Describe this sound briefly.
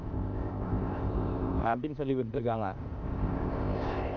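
Steady wind and road noise from a motorcycle riding in city traffic.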